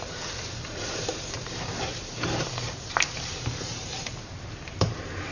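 A slotted wooden spatula stirring a thick soap-and-brine mixture in a stainless steel pot as it turns to curds during salting out, with wet swishing and a couple of sharp knocks of the spatula against the pot, the loudest about five seconds in.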